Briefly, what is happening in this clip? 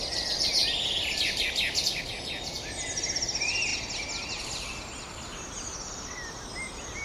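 Birds singing: many short chirps and fast trills over a steady background hiss.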